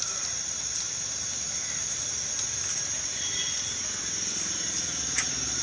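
Steady high-pitched drone of insects, with a low rumble underneath and a single click about five seconds in.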